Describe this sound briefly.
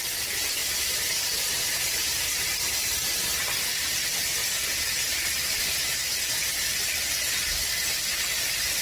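Breaded chicken legs deep-frying in oil in a cast-iron skillet: a steady sizzle of bubbling oil.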